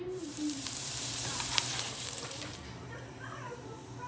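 Food sizzling in a hot pan, with crackles. The sizzle starts suddenly about a third of a second in and fades out before the end.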